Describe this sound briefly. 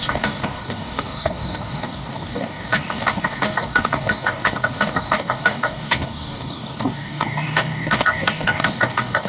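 Stuart Victoria model horizontal steam engine running on steam, its rapid beats and clicks coming unevenly with two short lulls.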